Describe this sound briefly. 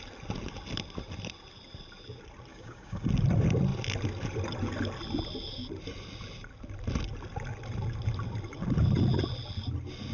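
Scuba diver's exhaled breath bubbling out of the regulator underwater.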